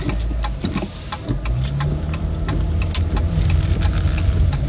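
Car turn-signal indicator ticking steadily inside the cabin of a Chrysler, over the low hum of the car running, which grows louder about one and a half seconds in.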